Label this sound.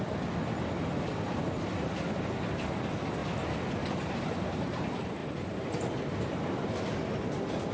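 carnival ambience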